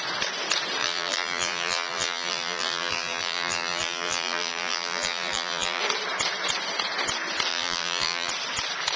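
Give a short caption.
A crowd shouting and clapping: a loud, steady din of voices with rapid claps.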